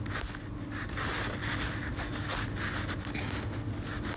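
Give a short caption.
Steady low hum with faint rustling and a few small clicks.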